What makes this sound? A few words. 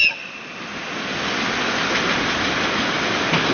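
train horn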